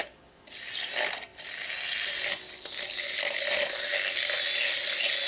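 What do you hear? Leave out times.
Handheld battery milk frother whirring in a glass jug, whipping a coffee mixture into a light foam for dalgona coffee.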